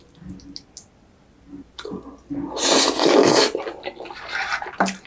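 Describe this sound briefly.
Close-miked mukbang eating of black-bean-sauce (jajang) ramen noodles: about four loud slurps, with wet chewing and mouth smacks in between, and small clicks of chopsticks and a wooden spoon against the dish.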